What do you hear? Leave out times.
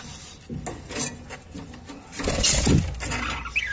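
Budgerigars chirping faintly in short falling peeps.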